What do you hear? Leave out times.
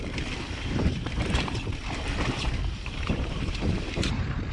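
Mountain bike on Maxxis DHF tyres riding down a rutted dirt trail: tyres rolling over dirt and the bike knocking and rattling over bumps, with wind buffeting the microphone.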